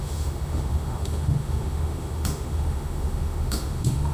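A few scattered, faint clicks from computer input over a low steady hum of room tone.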